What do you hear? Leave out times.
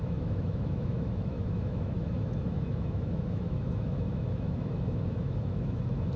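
Steady cabin noise of an Airbus A320-200 climbing out, heard from a window seat over the wing: a loud, even rumble of the engines and airflow with a faint steady whine above it.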